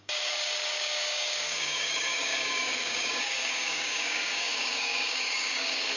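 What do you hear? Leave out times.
Angle grinder with a thin cut-off disc cutting through steel plate.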